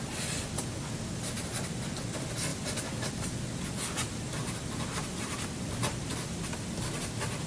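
Felt-tip marker writing words on paper: faint, irregular scratchy strokes.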